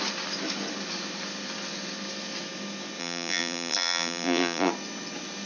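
Steel spoon and spatula clinking against cookware at an iron tawa: a few sharp clinks between about three and a half and five seconds in, the loudest near four seconds, after a quiet start.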